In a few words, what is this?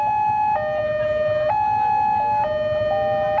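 crossing alarm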